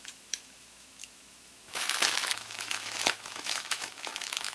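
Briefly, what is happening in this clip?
Grey plastic mailer package crinkling and rustling as it is handled and opened by hand.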